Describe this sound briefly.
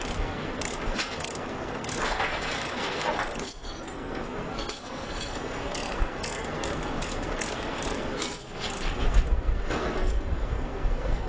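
Steel tie-down chains clinking and rattling as they are pulled loose from an excavator's tracks and dropped onto a trailer deck, many sharp metal clinks over a steady background noise.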